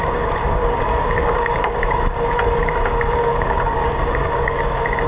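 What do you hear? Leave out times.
Bicycle rolling along an asphalt path, heard from a handlebar-mounted camera.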